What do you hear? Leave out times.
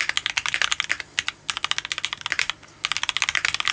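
Continuous fast typing on a mechanical keyboard with a few short pauses: a TOFU65 with brass plate and weight, plate and case foam, lubed and filmed Gateron Black Ink linear switches, and GMK Mecha-01 doubleshot ABS keycaps.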